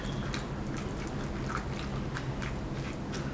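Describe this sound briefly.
Silicone spatula stirring a wet mixture of mashed tofu, egg, chopped vegetables and seafood in a stainless steel bowl, making many small irregular clicks and scrapes.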